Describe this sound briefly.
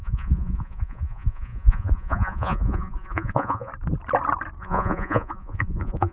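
Water sloshing and gurgling, heard muffled from below the surface through a submerged camera's waterproof housing, with uneven rushes of sound and little treble.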